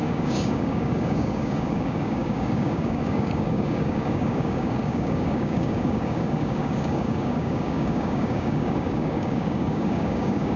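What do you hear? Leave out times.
Airbus A321 cabin noise in flight: a steady drone of engines and airflow heard through the fuselage, with a faint steady whine riding above the rumble.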